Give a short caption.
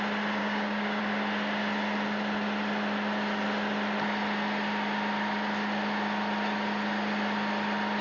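A machine's engine running steadily: a constant drone with a strong, even hum and no change in speed.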